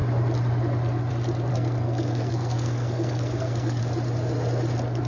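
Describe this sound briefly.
Whirlpool direct-drive top-load washing machine running with its agitator moving: a steady motor hum with an even mechanical noise over it.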